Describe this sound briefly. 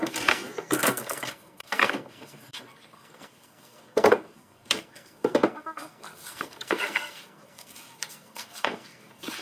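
Irregular clatter and knocks from handling metal bar clamps and wooden table parts on a workbench.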